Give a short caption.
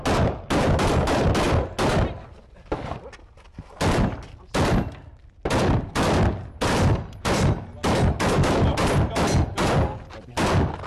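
Rapid semi-automatic gunfire from 5.56 mm AR-15-pattern pistols (PWS MK107 Mod 2), very loud shots in quick strings broken by short pauses.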